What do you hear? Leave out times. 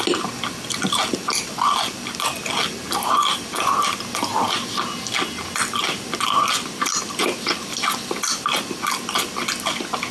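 A person chewing a mouthful of sweet snack food close to the microphone: quiet, irregular wet mouth clicks and small crunches, with a few louder smacks.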